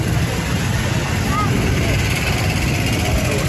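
Steady street noise with a low engine hum from nearby vehicles, and faint voices in the background.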